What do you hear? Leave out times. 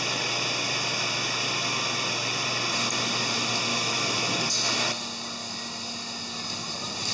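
Steady mechanical hum of fish-farm equipment with several fixed tones.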